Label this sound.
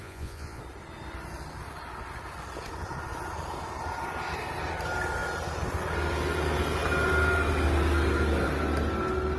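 wheel loader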